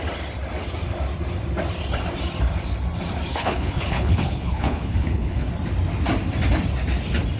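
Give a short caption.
A ten-car Kawasaki R211 subway train running through an elevated station without stopping.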